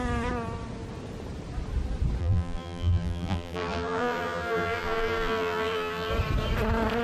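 Honeybees buzzing in flight close by at the hive entrance: a short buzz at the start, then a steady, slightly wavering buzz from about three and a half seconds in.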